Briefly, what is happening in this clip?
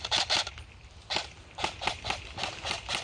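EMG Salient Arms GRY airsoft electric gun (AEG) M4 with a G&P I5 gearbox firing many single sharp shots in quick strings, each the snap of the gearbox cycling and the BB leaving the barrel.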